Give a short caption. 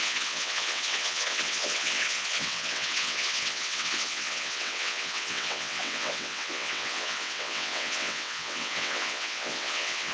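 Steady rush of floodwater running and trickling through a flooded lane, with light splashing.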